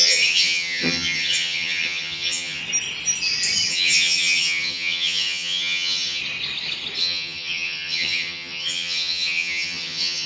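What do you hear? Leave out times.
Dawn chorus: several songbirds singing and chirping over one another, with trills and short repeated phrases.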